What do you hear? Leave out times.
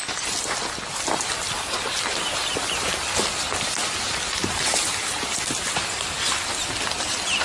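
A column of soldiers marching off on foot: many overlapping footsteps and knocks of gear.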